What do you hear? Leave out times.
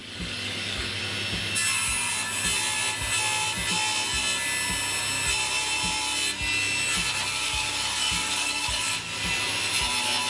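Table saw running and cutting thin laminate boards fed on its sliding table: a steady motor hum under the rasping hiss of the blade through the board.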